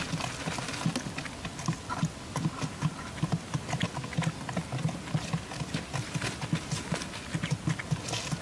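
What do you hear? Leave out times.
Quail pecking at grain scattered on a cardboard sheet: a rapid, irregular patter of small taps.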